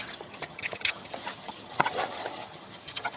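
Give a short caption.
Ratchet and socket extensions clicking and clinking in short irregular runs as the starter's lower mounting bolt is worked loose, with a few louder metallic knocks.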